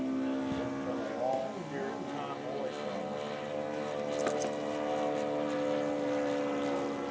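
Radio-controlled P-51 Mustang model's O.S. 95 glow engine running at steady throttle in flight overhead, its propeller note holding one even pitch.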